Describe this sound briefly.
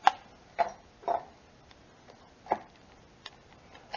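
Scattered light clicks and knocks of hand tools being handled and picked up on a workbench, about nine separate ticks at uneven intervals. The electric screwdriver's motor is not running.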